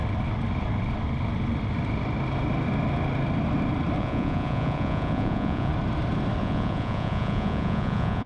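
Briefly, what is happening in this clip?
Motorcycle engine running steadily under way, with road and air noise.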